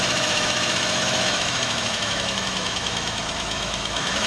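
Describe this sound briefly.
Car engine running with a rapid, even metallic ticking from the top of the engine: lifter or valve tick, typical of inadequate lubrication or valve clearances that are too large.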